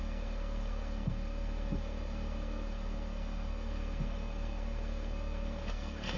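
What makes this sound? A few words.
fish splashing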